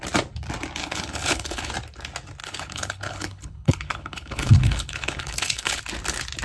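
Thin plastic packaging bag crinkling and rustling in the hands as it is opened, a run of irregular crackles that thins out in the middle and picks up again near the end.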